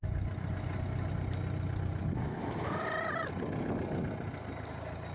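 Heavy-equipment diesel engine running steadily, with a brief high-pitched call about two and a half seconds in.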